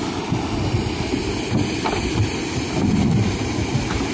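Wind buffeting the microphone, a low rumble, with faint voices of workers in the background.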